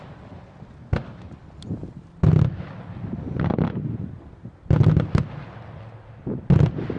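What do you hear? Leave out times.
Daytime fireworks.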